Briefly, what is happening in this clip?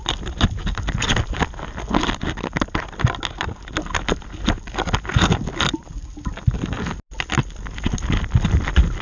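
Underwater crackle: a dense, irregular run of sharp clicks and small knocks, heard through a camera housing on a rocky reef.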